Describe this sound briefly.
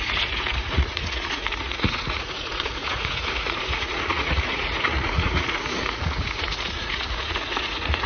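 Bicycle tyres rolling over a gravel path: a steady crackling hiss.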